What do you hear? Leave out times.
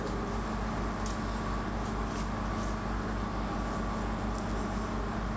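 A steady machine drone with a low pulsing hum fills the room, under light scraping of a silicone spatula working butter and sugar around a stainless steel bowl.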